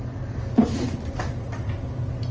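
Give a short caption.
Parts of an aluminium uniball press tool and its steel threaded rod and nut being handled and set down on a workbench: scattered light metal clicks and clinks.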